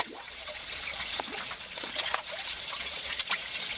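Water trickling and splashing steadily into an aquaponic fish tank from a return pipe, with scattered small splashes and pops at the surface as jade perch take floating feed pellets.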